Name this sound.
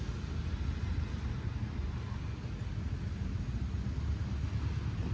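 city ambience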